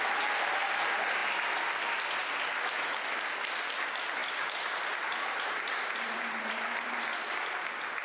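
Audience applauding: dense, steady clapping from a large crowd that eases slightly near the end.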